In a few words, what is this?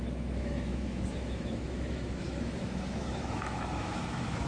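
vehicle engine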